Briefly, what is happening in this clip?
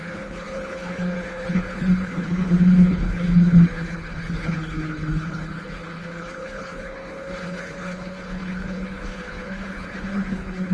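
Go-kart motor running at racing speed, heard from the driver's seat.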